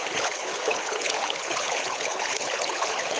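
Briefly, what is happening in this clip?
Small rocky river flowing through a gorge: a steady rush of water, flecked throughout with small gurgles and splashes.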